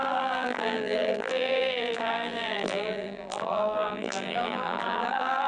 Rishikesh - cérémonie de la fin d'après-midi